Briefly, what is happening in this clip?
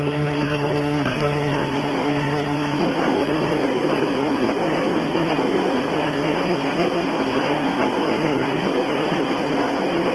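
Quest Kodiak's Pratt & Whitney PT6A turboprop engine and propeller at takeoff power, heard from inside the cockpit: a loud, steady engine-and-propeller noise through the takeoff roll, liftoff and climbing turn.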